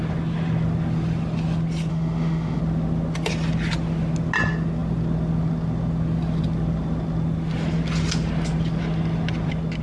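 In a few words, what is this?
dishes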